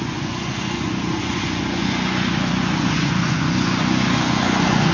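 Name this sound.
vehicle engine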